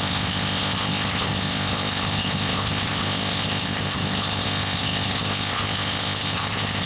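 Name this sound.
tractor engine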